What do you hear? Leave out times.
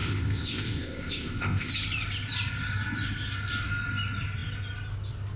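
Garden ambience.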